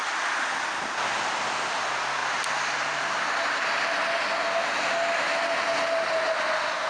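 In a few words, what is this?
highway traffic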